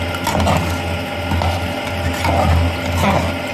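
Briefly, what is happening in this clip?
Metal ladle stirring rajma curry and water in an aluminium pressure cooker: liquid sloshing, with the ladle scraping and clicking against the pot's sides, over a steady low hum.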